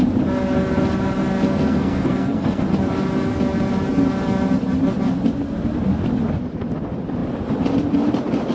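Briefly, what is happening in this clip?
Heavy diesel truck engine running steadily under load, with wind and road noise through the open cab window.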